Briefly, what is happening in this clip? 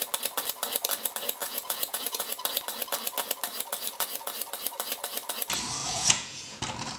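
A 320-grit sharpening stone on the guide rod of a clamp-style knife sharpener, stroked rapidly back and forth along a knife's edge.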